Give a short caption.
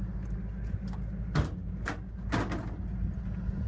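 Steel service-body compartment doors being handled.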